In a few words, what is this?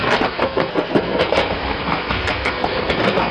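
steam locomotive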